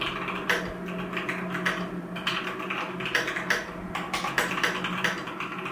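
Typing on a Keychron x Candysign mechanical keyboard with Gateron Brown switches: a fast, irregular run of keystrokes, thocky and without a high-pitched click.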